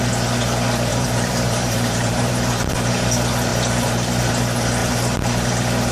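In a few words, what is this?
hum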